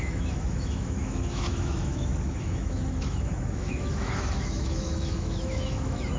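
Outdoor ambience: small birds chirping faintly here and there over a steady low rumble, with a couple of light clicks.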